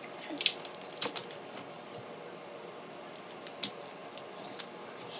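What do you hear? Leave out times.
Snow crab shells cracking and a plastic seafood-boil bag crinkling as the crab is broken apart by hand: scattered bursts of small clicks and crackles with quiet gaps.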